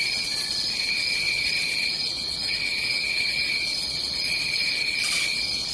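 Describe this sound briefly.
Rainforest insect chorus: one high-pitched trill runs steadily.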